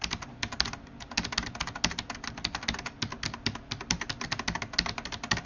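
Typing on a keyboard: fast, irregular key clicks, several a second, with a brief break near the end.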